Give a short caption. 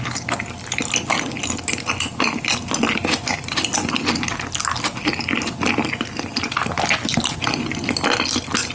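Close-miked chewing of a sauce-coated dumpling and tteokbokki rice cakes: a dense, irregular run of wet, sticky mouth clicks and squelches.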